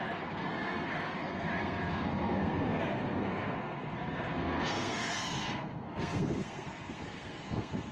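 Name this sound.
train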